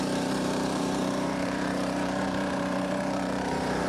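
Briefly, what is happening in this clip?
A motor running steadily.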